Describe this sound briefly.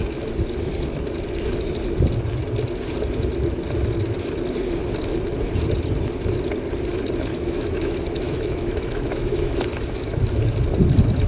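Bicycle riding along a paved road.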